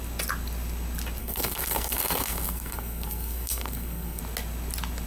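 Plastic cotton candy bag crinkling as it is handled, mostly in one burst of about a second roughly one and a half seconds in, with a few single sharp clicks before and after.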